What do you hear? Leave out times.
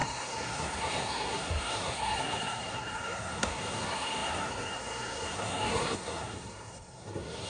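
Carpet steam-cleaning extraction wand under vacuum suction, a steady rushing roar with thin whistling tones as it is pushed across the carpet.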